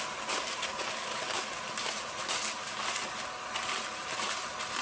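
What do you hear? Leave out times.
Hand-turned pepper mill grinding black pepper over a pot of raw meat: a run of irregular crackling clicks as the grinder is twisted.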